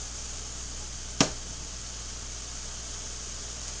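Marinated steaks and onions sizzling in frying pans, a steady hiss as the marinade liquid cooks off. There is a light knock at the start and a single sharp click about a second in.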